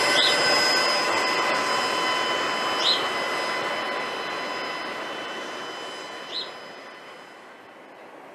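The tail end of a freight train of empty intermodal cars rolls past and fades away. Its wheels keep up a steady high squeal over the rumble, dying down as it recedes. Three short high chirps come about half a second, three seconds and six and a half seconds in.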